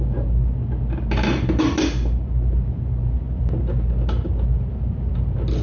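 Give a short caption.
Hand wrench and socket clinking against steel bolts and the mower's steering-column bracket as the column bolt is fitted and tightened.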